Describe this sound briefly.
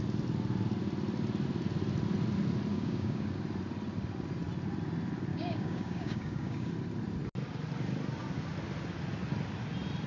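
Small outboard motors on inflatable rescue boats running on the water, mixed with the indistinct chatter of a crowd.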